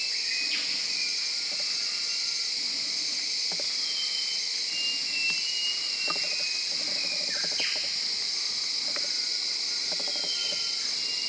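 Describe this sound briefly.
Steady, high-pitched chorus of rainforest insects such as crickets or cicadas.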